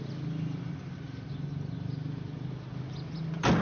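A steady low hum, with one sharp, loud knock near the end.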